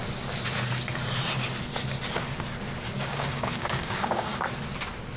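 Papers being handled at a podium microphone: light rustling and small taps and clicks, over a steady low hum.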